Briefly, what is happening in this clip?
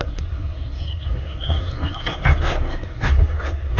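Scattered light clicks and knocks from someone moving about and handling the camera in a boat's wheelhouse, over a low rumble.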